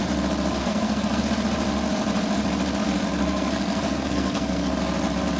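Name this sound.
racing car engine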